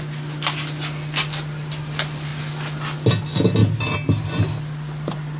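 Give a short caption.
Glazed ceramic bowls being handled and set down.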